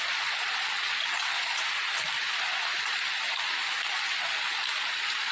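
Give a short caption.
A person eating with their hands: about a dozen small, sharp clicks and smacks of chewing and fingers picking at rice, scattered over a steady background hiss.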